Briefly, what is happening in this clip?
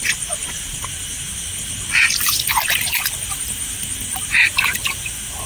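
A steady, high-pitched night chorus of insects and frogs.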